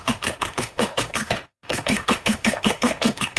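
A fork beating raw eggs in a bowl, clicking against the bowl rapidly and evenly at about seven strokes a second, with a very brief break about one and a half seconds in.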